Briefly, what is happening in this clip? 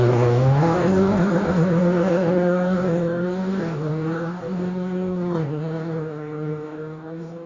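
Rally car engine coming closer and growing louder.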